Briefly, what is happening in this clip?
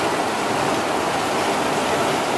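Steady rushing road noise heard from inside a vehicle driving on a wet highway in the rain, the tyres hissing on the wet road.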